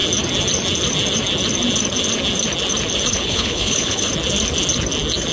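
Small baitcasting-style fishing reel cranked fast to wind in line: a steady gear whir with fine rapid clicking.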